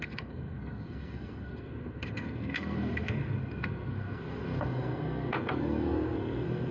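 About ten sharp metallic clicks and clinks from a 10 mm wrench being fitted to and turned on the oil drain bolt of an AC vacuum pump, the loudest two close together near the end, over a steady low background rumble.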